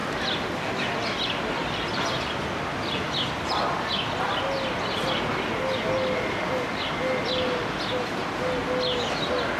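Small birds chirping in quick, short notes throughout, with a run of short, low, evenly pitched calls repeated every half second or so from about halfway through.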